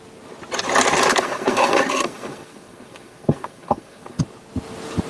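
Plastic pretzel bag crinkling and rustling for about a second and a half, then a few separate short crackles.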